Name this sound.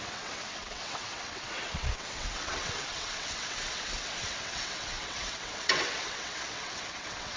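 frying food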